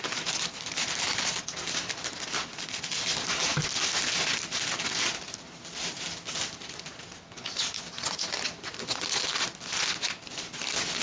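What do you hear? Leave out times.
Thin plastic packaging bags crinkling and rustling in the hands in irregular bursts, as sunglasses and a cloth are slid into them.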